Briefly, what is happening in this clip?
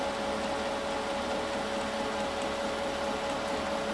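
Metal lathe turning a 4140 steel bar at about 600 RPM under power feed, a carbide insert taking a cut along it. The machine runs steadily with a constant whine over a noisy hum.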